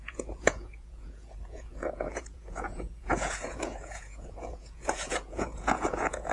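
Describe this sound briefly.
A thin polystyrene ceiling-tile foam sheet being handled and rubbed against a foam model fuselage.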